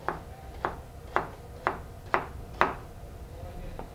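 Chef's knife chopping through raw potato and striking a white plastic cutting board: six even chops, about two a second, stopping near the three-second mark.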